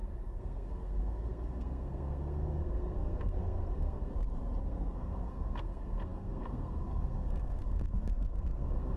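Car driving, heard from inside the cabin: steady engine and road rumble, with a few scattered clicks and rattles and a quick run of them shortly before the end.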